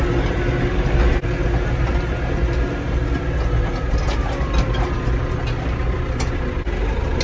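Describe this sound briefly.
Tractor engine running steadily while driving, heard from inside the cab as a constant low rumble, with a few light knocks and rattles and a brief clatter late on.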